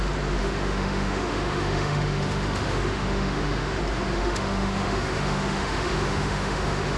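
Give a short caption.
Airport Rail Link train running: a steady rumble with a low, even hum.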